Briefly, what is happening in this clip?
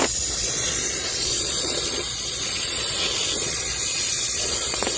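Low handling rumble and scattered light metallic clicks as hands and a tool work on engine hose fittings.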